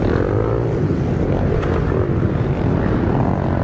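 Several small pit bike engines revving, their pitch rising and falling as they accelerate and ease off, with one engine close up and others around it.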